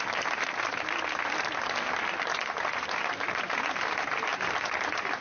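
Audience applauding: dense, steady clapping from a large crowd, with a few voices calling out among it.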